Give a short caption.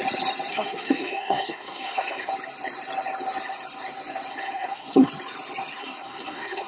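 Bathroom faucet running into a sink, with scattered splashes and drips as a face is rinsed.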